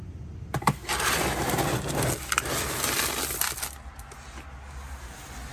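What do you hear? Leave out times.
A scoop digs into a bin of dry cat kibble and lifts it out.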